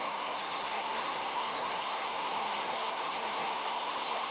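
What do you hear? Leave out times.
Handheld gas torch running steadily, a loud hissing flame heating a steel muzzle brake red hot.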